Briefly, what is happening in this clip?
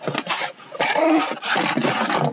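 Cardboard hobby boxes rubbing and knocking against each other and the cardboard shipping case as one is slid out.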